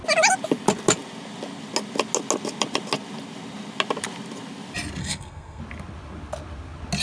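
Chef's knife chopping garlic on a wooden cutting board: two sharp knocks about a second in, then a quick run of about seven chops, with brief scrapes near the end.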